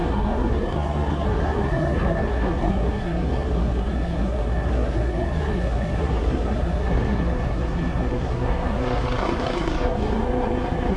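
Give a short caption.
Twin-turbine BO105 helicopter in flight, heard from inside the doors-off cabin: a steady rotor and turbine din under heavy wind buffeting on the microphone.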